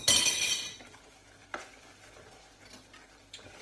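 A spoon knocks against a saucepan and scrapes through risotto in the pan for about a second, then goes quieter, with a couple of faint clicks.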